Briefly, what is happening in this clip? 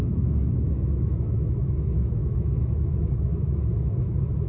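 Airbus A330-300 cabin noise during climb-out after takeoff: the jet engines and the airflow make a loud, steady rumble, heard from inside the cabin.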